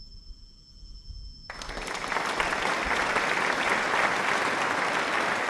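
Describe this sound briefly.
Applause.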